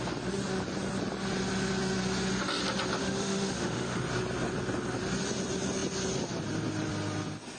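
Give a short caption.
Heavy vehicle's diesel engine running steadily close by, its revs shifting up and down slightly a few times.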